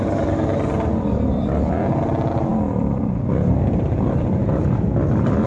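Motorcycle engines running, a loud, steady mechanical drone that cuts off abruptly near the end.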